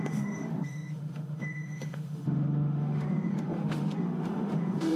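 Nissan 370Z's 3.7-litre V6 engine running on the move, heard from inside the cabin as the gear lever is worked through the gears, with short high tones coming and going. Near the end the car drives past outside, the engine and tyre noise swelling.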